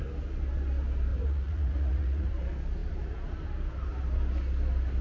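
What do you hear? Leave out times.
Street traffic.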